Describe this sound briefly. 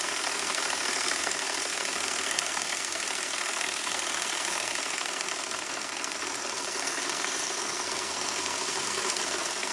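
Three vintage Singer sewing machines running at once: a 1951 Featherweight 221, a 1962 328K and a 1961 500A Rocketeer. Their motors and stitching mechanisms make a steady combined whir.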